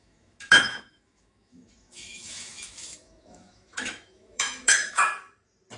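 Steel bowls clinking and clacking against a large steel mixing bowl as dry grains for idli batter are tipped into it. A sharp clack comes about half a second in, a soft hiss of grains pouring into the water follows, then several quick clinks.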